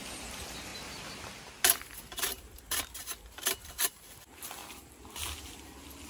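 A knife stripping the rind off a sugarcane stalk: a string of short, sharp cutting strokes starting about two seconds in, one or two a second.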